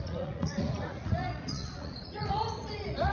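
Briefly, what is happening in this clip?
Basketballs bouncing on a hardwood gym floor during a game, with a few brief high squeaks from sneakers, and players' and spectators' voices echoing in the hall.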